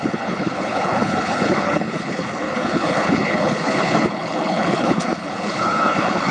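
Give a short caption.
Diesel engines of a crawler bulldozer and a wheel loader working rock, running steadily with scattered knocks.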